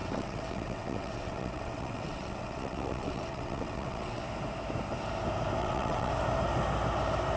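Diesel engine of a Class 43 HST power car running as the train begins to pull away, with a steady whine over the engine note and the sound growing louder over the last few seconds as it powers up.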